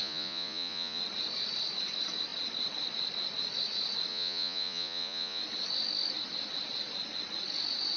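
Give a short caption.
Crickets trilling in a steady, high-pitched continuous drone.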